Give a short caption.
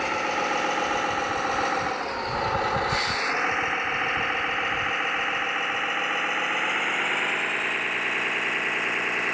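Engine sound of a radio-controlled Kirovets K-700 model dump truck running steadily and shifting in pitch with the throttle.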